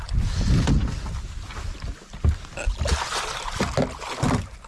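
Hooked musky splashing at the surface beside the boat and landing net, with scattered knocks and rattles against the boat.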